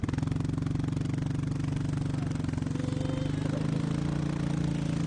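Quad (ATV) engine running steadily while it tows two sleds through snow, heard close from the rider's seat.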